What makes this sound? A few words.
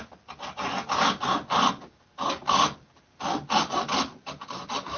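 hand saw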